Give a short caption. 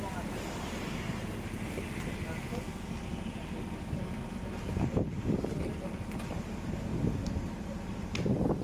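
Steady low engine rumble, with people talking intermittently in the background.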